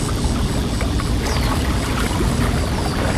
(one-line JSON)
{"title": "淡水河, New Taipei City - Morning in the river", "date": "2015-07-18 06:19:00", "description": "Tide, In the dock, There are boats on the river\nZoom H2n MS+XY", "latitude": "25.17", "longitude": "121.43", "altitude": "3", "timezone": "Asia/Taipei"}